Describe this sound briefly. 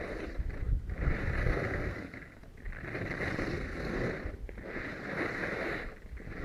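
Skis scraping and hissing over hard-packed snow through a series of linked turns.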